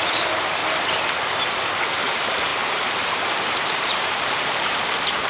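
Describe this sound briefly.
Rushing mountain stream with an American dipper singing over it.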